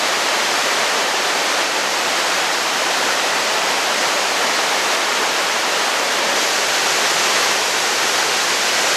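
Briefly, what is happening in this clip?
Joren Falls waterfall plunging into its pool: a loud, steady, even rush of falling water.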